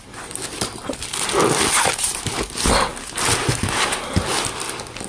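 Hands handling pillow packaging, a zippered fabric bag and a rolled, vacuum-packed pillow: irregular rustling with soft bumps and knocks.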